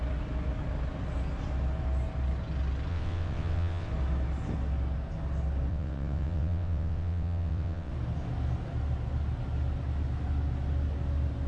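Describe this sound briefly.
Catamaran ferry's diesel engines running steadily while under way, a constant low drone with a few steady tones on top, mixed with the rush of the churning propeller wake.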